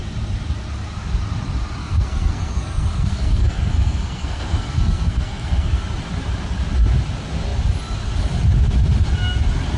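Garbage truck's engine running down the street: an uneven low rumble, with a couple of louder thumps about two seconds and about seven seconds in.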